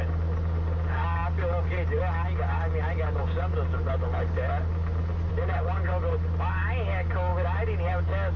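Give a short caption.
Diesel engine of a Kenworth cabover semi truck droning steadily at highway cruise, heard from inside the cab, with voices talking over it.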